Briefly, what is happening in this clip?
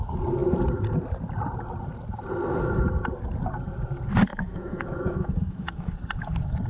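Underwater sound picked up by a GoPro inside its waterproof housing.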